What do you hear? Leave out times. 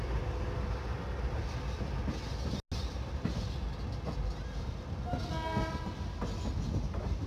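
Passenger train running, heard from inside the coach as a steady rumble of wheels on the track. A diesel locomotive's horn gives three short blasts.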